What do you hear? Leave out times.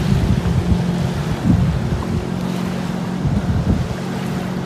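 Ski boat's inboard engine running with a steady low hum as it tows two water skiers across the lake, with wind noise on the microphone.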